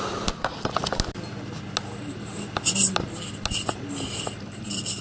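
Scattered sharp clicks and taps with scratchy rustling: a cat clambering onto a stack of books and papers and pawing at a desk lamp.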